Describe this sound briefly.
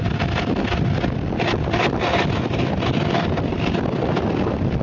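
Wind buffeting the microphone at speed over the steady rumble of mountainboard wheels rolling on asphalt, with frequent short gusts.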